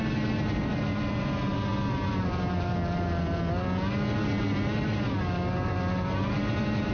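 Two-cylinder racing outboard motor running hard, heard close up from on board, its pitch dropping and climbing back a few times through a turn before holding steady near the end. A steady rush of water spray and wind runs under it.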